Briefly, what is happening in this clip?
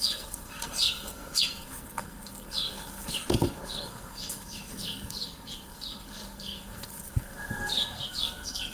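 Kitchen knife sawing through a piece of raw lamb fat on a wooden cutting board: quiet repeated scraping strokes.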